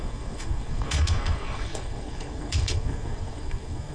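Computer keyboard and mouse clicks, a few at a time: a short cluster a little after a second in and a pair near three seconds in, over a faint low hum.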